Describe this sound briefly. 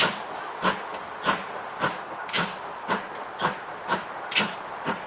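Steam locomotive pulling away.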